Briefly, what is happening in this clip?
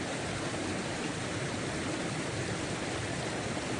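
Fast-flowing river rushing and churning over smooth rock slabs and boulders: a steady, loud wash of white water.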